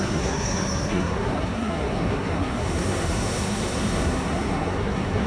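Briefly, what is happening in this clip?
44 class and 442 class diesel locomotives running slowly past at close range, their engines giving a loud steady rumble.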